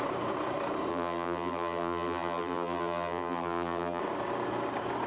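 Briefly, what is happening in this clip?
Bridgeport Series I CNC vertical milling machine running steadily, its spindle drive giving a continuous hum with a high whine.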